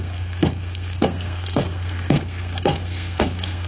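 Stone chopping tool striking a tree trunk with steady, evenly spaced blows, about two a second, seven in all: an archaeologist chopping with a prehistoric stone tool to reproduce ancient cut marks.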